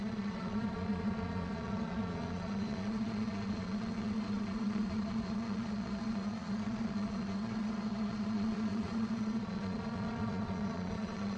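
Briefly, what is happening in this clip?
Small quadcopter drone's electric motors and propellers whining steadily.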